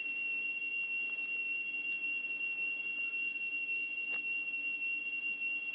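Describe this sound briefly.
Steady insect chorus.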